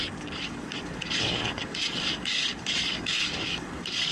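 Hurricane wind and rain outside an open doorway, broken by a series of short rasping hisses about one every half second.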